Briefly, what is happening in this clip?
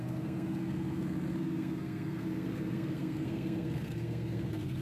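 Stuck Dodge truck's engine running at a held, raised rev.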